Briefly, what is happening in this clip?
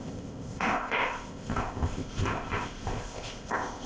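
Long thin wooden rolling pin (oklava) rolling out dough on a floured counter: irregular light knocks and rubbing as the pin is rolled back and forth and set down.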